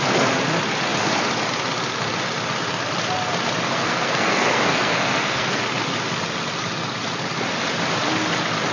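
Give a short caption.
Steady rush of shallow sea water sloshing and lapping close to the microphone, swelling a little a few times.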